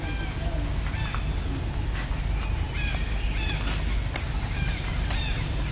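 Many short, high chirping animal calls at irregular intervals over a steady low rumble. About three-quarters of the way through, a fast, even, pulsing high trill joins in.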